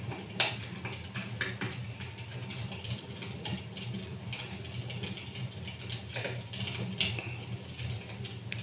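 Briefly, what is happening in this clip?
Wood fire crackling in a fireplace, with irregular sharp pops and snaps over a steady low hum.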